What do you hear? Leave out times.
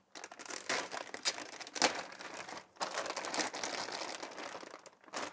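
Plastic packaging crinkling and rustling as modular power-supply cables are handled.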